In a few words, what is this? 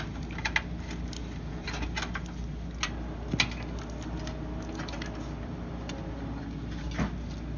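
computer cables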